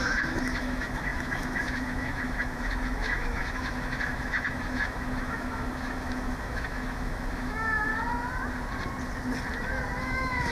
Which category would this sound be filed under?
Soundscapes > Nature